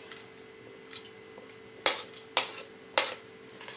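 A spoon clinking and scraping against a plate as chopped vegetables are pushed off it into a pressure cooker of water, with several sharp clinks, the loudest three coming in about the second half.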